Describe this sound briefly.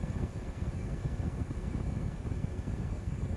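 Twin electric radiator cooling fans running at full speed: a steady rush of air, with heavy buffeting from the fans' airflow hitting the microphone and a faint steady high whine.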